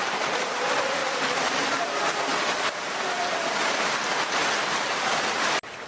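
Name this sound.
river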